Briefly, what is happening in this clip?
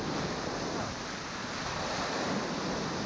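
Whitewater rapid rushing and crashing around an inflatable raft, a loud, steady wash of white water with spray buffeting the microphone.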